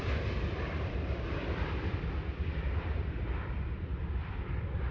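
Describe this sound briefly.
Airbus A330-300's twin Rolls-Royce Trent 700 turbofans at takeoff thrust as the jet climbs out past overhead.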